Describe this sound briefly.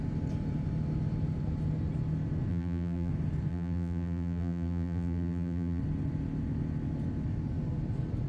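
Jet airliner cabin noise in flight: the steady rush of the turbofan engines and the air streaming past, heard from inside the cabin by the wing, with faint steady engine hums over it.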